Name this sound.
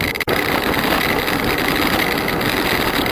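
wind noise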